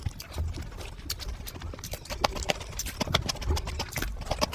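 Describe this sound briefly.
Close-miked eating of fish biryani by hand: chewing and lip smacking, with frequent short wet mouth clicks and squishes of rice in the fingers.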